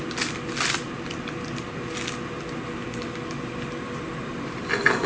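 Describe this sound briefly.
A cat nosing and pawing at a steel bowl of shelled green peas and a plastic bag of pea pods, making faint scattered clicks and rustles.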